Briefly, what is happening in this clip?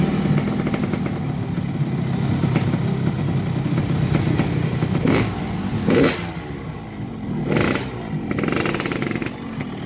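A tuned Yamaha RX-King's two-stroke single-cylinder engine revving up and down on a test ride, among passing road traffic.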